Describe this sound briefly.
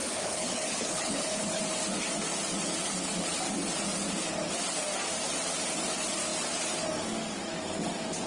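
Disinfectant spraying from a hose nozzle inside a bus, a loud steady hiss that stops and restarts several times. A steady hum runs underneath.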